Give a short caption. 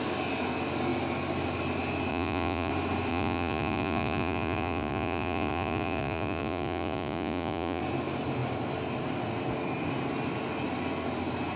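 Steady, loud running noise of a cast stretch film production line, its electric motors and rolls humming with several steady whining tones.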